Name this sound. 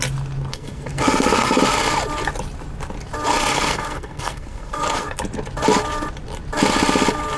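sewing machine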